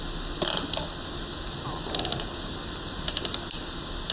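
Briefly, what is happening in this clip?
A few scattered soft clicks and taps from operating a computer keyboard and mouse.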